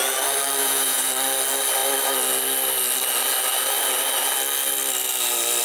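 Small cordless impact driver spinning a 6 mm hex-shank multi-material masonry bit into a concrete paving slab. The motor's whine rises in pitch at first as it spins up, then holds steady while the bit grinds into the concrete.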